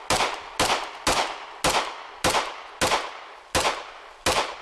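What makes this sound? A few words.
gunshot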